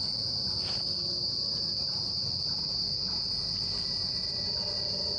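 Night-time insect chorus: a steady, high-pitched trilling that runs on without a break.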